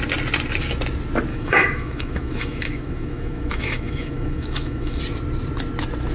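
Trading cards being handled and slid against one another: faint rubbing and light ticks of card stock, with one sharp click nearly two seconds in.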